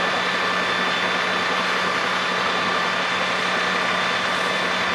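Fire engines' diesel engines and pumps running steadily: an even mechanical drone with a steady low hum.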